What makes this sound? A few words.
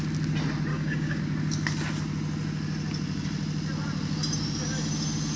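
machine hum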